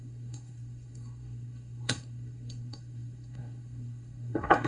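Small clicks and taps from handling parts and a screwdriver inside an opened laptop, with a sharp click about two seconds in and a louder short clatter near the end, over a steady low hum.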